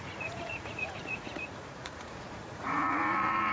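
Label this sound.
cow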